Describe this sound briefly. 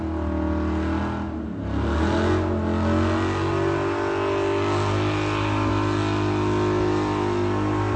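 Pickup truck engine held at high revs in a burnout, rear tyres spinning in the dirt.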